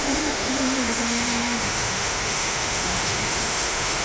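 Heavy rain falling steadily on leaves and tiled paving.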